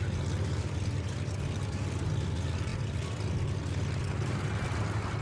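Aircraft engine drone heard inside the passenger cabin: a steady low hum with an even hiss above it.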